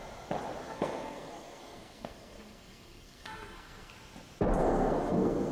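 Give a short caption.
A real tennis rally: racquet strikes on the hard ball and the ball thudding off the court's walls and penthouse roof, each impact echoing through the enclosed court.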